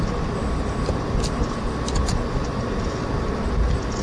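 Steady low background rumble on the recording, with three short faint clicks, one about one and a half seconds in and two close together just after two seconds: computer mouse clicks selecting and opening a file.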